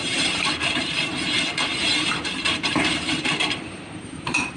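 Silicone basting brush dabbing and spreading oil across a heated tawa griddle: soft scraping strokes and light ticks that die down a little before the end, with one sharper tick near the end.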